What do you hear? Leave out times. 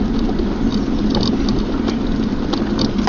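Off-road electric mobility scooter driving over a bumpy dirt path: a steady motor hum and rumble, with scattered small rattles and knocks from the bumps.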